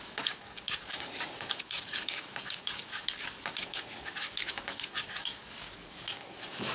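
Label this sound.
knitting needles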